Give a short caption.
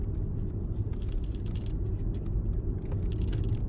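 Steady low rumble of a car driving on the road, heard inside the cabin, with tyre hiss that swells now and then over the rough pavement.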